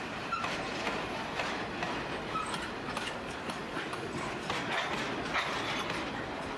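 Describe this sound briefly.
Grain hopper wagons rolling past, their steel wheels clicking over rail joints amid a steady rattle and rumble.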